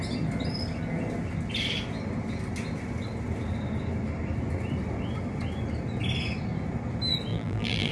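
Canaries chirping now and then from their cages, short high calls scattered over a steady low hum.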